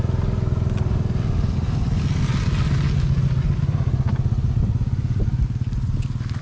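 A small engine idling steadily at an even pace, with a few light clicks over it near the end.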